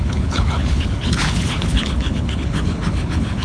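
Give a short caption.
A Scottish Fold cat sniffing and breathing in quick short puffs with its nose to the dirt, over a steady low rumble.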